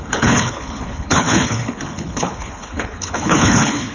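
Loaded stair-climbing hand truck bumping up stone steps, its wheels clunking against each step edge: a series of knocks about a second apart.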